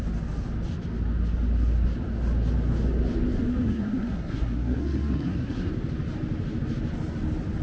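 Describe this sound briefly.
City street traffic noise.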